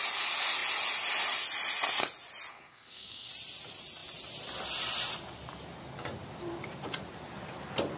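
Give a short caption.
Plasma cutter cutting a steel plate.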